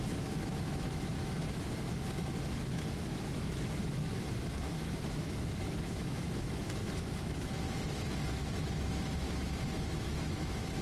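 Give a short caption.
Cabin noise inside a jet airliner moving along the runway: a steady, loud low engine rumble with a faint steady whine over it.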